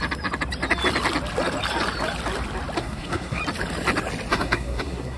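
A large mixed flock of waterbirds calling at once, mostly mallards: a dense, continuous chatter of quacks with gull calls mixed in.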